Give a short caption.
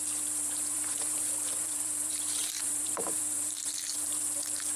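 A steady high-pitched insect chorus, with scattered short clicks, taps and scrapes of a knife on a wooden board as crucian carp are scaled and gutted.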